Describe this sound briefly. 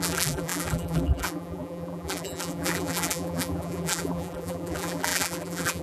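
Dayan Tengyun V3M magnetic 3x3 speedcube being turned rapidly by hand: a quick, uneven run of plastic clicks and light scraping as the layers turn.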